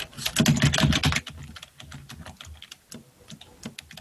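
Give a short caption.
Typing on a computer keyboard.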